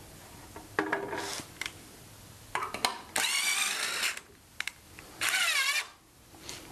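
Power drill driving screws into a wooden 2x4 frame: two bursts of the motor, about a second and under a second long, its pitch wavering as the screws bite, with a few knocks of the wood before them.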